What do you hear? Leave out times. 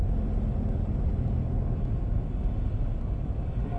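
Cessna Skyhawk cabin noise on short final and touchdown: the single piston engine at reduced power with wind over the airframe, easing off gradually.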